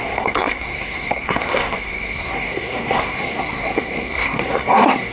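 Night ambience: a steady high-pitched chirring of night insects, with scattered clicks, crunches and rustles, the loudest crunch about four and a half seconds in.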